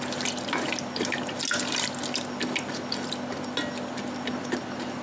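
Silicone spatula stirring heavy cream and grated parmesan in a Ninja Foodi's inner pot: soft, irregular liquid slops and light clicks against the pot, one of them louder about one and a half seconds in. A faint steady hum runs underneath.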